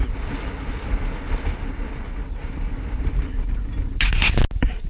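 Wind buffeting an action camera's microphone: a steady low rumble. About four seconds in comes a loud, scraping rustle close to the microphone, which cuts off abruptly.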